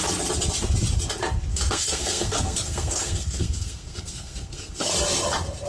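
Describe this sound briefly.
Lit olive-pit charcoal briquettes being shaken out of a metal chimney starter into the charcoal basket of an Oklahoma Joe Bronco Pro drum smoker.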